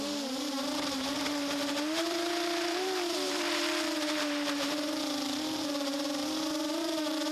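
RCX 250 mini quadcopter's motors and propellers whining, heard close up from its onboard camera. The pitch wavers with the throttle, rising a little about two seconds in and settling again.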